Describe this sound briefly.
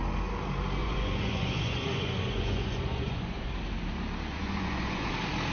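Rescue trucks' engines running as the vehicles move off.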